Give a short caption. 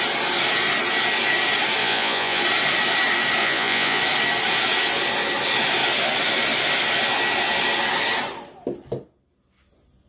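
Handheld hot-air dryer blowing steadily, a thin high whine over the rush of air, drying chalk paste on a wooden cutting board.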